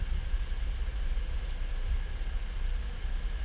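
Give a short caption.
Voith Maxima 40 CC diesel-hydraulic locomotive's engine running under power as it approaches slowly. It gives a steady deep rumble with a faint high turbocharger whistle over it.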